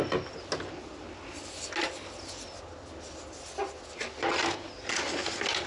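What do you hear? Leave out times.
Chicken eggs being handled and set into egg cartons: irregular light taps and clicks of eggshell against the clear plastic carton.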